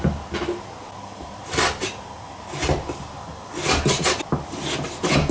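Chinese cleaver slicing hard, nearly all-lean Hunan cured pork on a wooden cutting board: the blade knocks down onto the board at irregular intervals, several strikes close together near the end.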